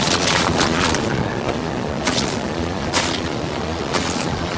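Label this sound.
footsteps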